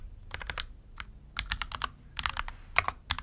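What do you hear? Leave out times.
Typing on a mechanical keyboard with Gateron Oil King v2 linear switches: runs of quick keystrokes in bursts, with short pauses between them.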